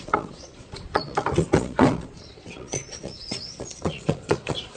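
Small birds chirping, with a scatter of knocks and clicks. The loudest knock, about two seconds in, fits the old wooden door being pushed shut.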